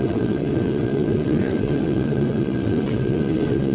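Steady low droning hum with a thin, faint high whine held above it, and a few faint light clicks.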